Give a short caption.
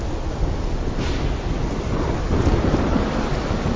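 Thunderstorm.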